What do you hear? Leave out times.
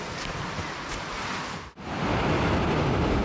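Sea surf washing onto a beach, with wind buffeting the microphone as a low rumble.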